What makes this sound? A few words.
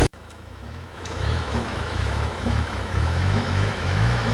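SUV engine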